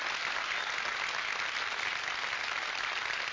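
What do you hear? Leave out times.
Studio audience applauding and cheering on an old wartime radio-show recording, with a worn, hissy sound.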